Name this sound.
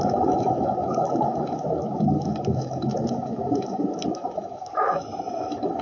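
underwater bubbles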